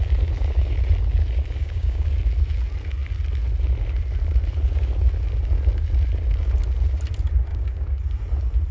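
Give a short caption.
Wind buffeting the microphone of a handheld recorder on a moving bicycle.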